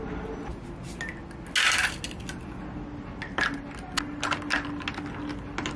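Sparkling water poured into a glass finishes, then an ice cube drops into the glass with a loud clink about one and a half seconds in. Scattered light clinks and ticks follow as the ice settles and is stirred with a straw.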